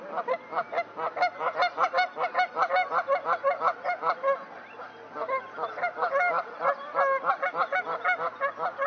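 A flock of geese honking, many calls overlapping several times a second, easing off briefly about halfway through before picking up again.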